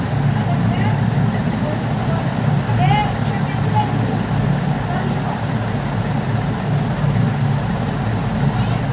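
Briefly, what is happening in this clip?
Steady low background rumble with a few faint, distant voices.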